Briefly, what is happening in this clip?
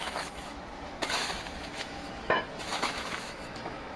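A metal ladle stirring shrimp in a hot wok over a sizzle, knocking against the pan.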